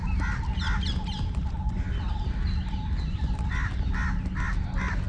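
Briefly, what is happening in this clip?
Crows cawing.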